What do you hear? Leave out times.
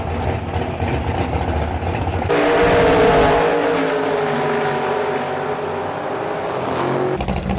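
Drag-race hot rod engines idling.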